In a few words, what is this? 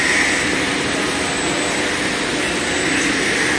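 machine parts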